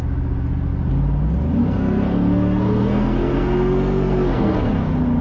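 Chevrolet SSR's V8 with its Corsa exhaust pulling under throttle: the revs climb about one and a half seconds in, hold high, then fall away near the end. Heard from the open cockpit with the roof down.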